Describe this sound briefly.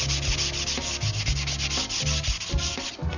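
Wooden board being hand-sanded with 240-grit sandpaper: quick back-and-forth rubbing strokes along the grain, stopping briefly a few times. This is prep sanding to take off fine fuzz and splinters before oiling.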